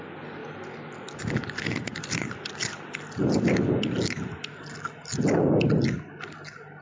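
Freezer frost being crunched and chewed close to the microphone: a run of crisp crackles, with two louder, longer crunching chews about halfway through.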